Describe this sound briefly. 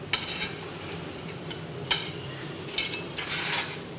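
Metal serving utensil and cutlery clinking and scraping against plates as pizza slices are lifted and served.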